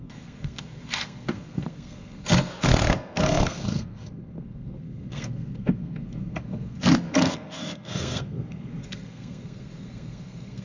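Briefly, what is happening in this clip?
Pneumatic impact wrench hammering wheel lug nuts loose.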